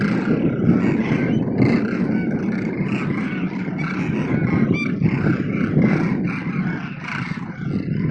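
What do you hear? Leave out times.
A large flock of demoiselle cranes calling together, a continuous din of many overlapping calls, over a low rumble.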